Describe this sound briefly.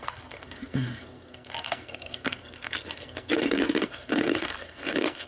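Close-miked mouth crunching and chewing of carbonated ice pillows, frozen sparkling water full of bubbles that breaks crisply.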